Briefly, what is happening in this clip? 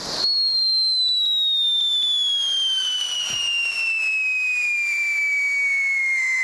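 Funke Scream 1 firework fountain: a hissing spray rises in loudness.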